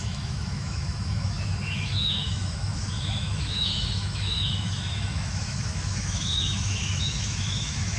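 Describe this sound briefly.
Forest birds chirping and calling, many short notes scattered throughout, over a steady low rumble.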